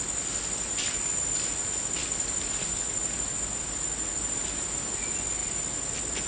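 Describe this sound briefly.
Insects shrilling in the forest in one steady high-pitched tone.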